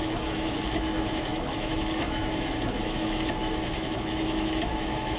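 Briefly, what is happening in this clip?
FDM 3D printer running mid-print: a steady mechanical hum with a constant whining tone.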